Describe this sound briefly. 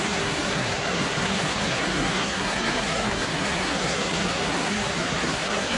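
Waterfall: a steady, even rush of falling water that holds the same level throughout.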